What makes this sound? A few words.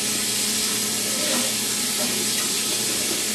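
faucet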